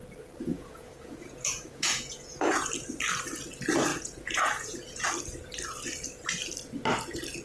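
Thick macaroni in white sauce being stirred with a wooden spatula in a frying pan: a series of soft, wet stirring strokes, about two a second, starting near one and a half seconds in.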